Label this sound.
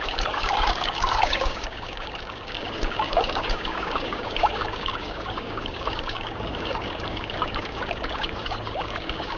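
child crying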